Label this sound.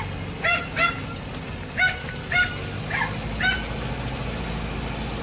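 animal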